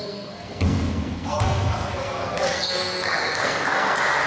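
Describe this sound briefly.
Basketball bouncing on a hardwood gym floor during play, with players' voices calling out, in a large echoing hall.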